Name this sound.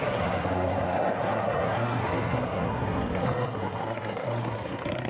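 truck engine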